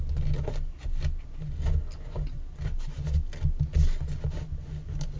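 Chipboard panels handled and pressed into place against a chipboard box on a table: soft taps, light scrapes and low bumps of board on board and tabletop, with a firmer knock about three and a half seconds in.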